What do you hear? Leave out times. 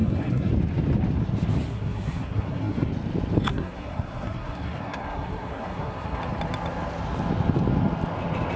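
Chairlift ride.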